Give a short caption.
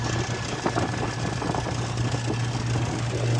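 Motorboat engine running under way, a steady low hum over the rush of water and wind.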